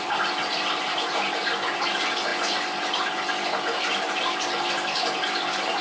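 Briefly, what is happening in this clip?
Steady bubbling and fizzing of an aquarium's air-stone bubble column breaking at the water surface, with a faint steady hum underneath.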